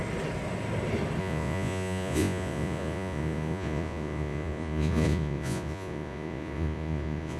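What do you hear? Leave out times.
Interior of a TTC streetcar.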